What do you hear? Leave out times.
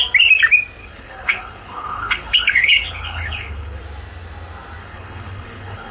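White-eared bulbul singing a series of short, quick warbled phrases, about eight in all.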